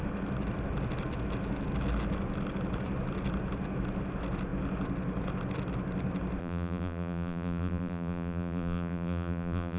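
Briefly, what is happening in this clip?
Car driving at a steady speed, heard from inside the cabin: a steady low engine drone under continuous tyre and road noise.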